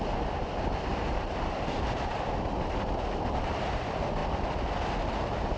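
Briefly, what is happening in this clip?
A Honda Hornet 600 motorcycle cruising at motorway speed, its engine running at a steady pitch under loud wind and road noise. There are no gear changes or revs, just an even rush throughout.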